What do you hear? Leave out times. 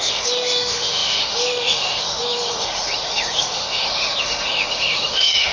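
Small birds chirping and twittering steadily in a dense chorus.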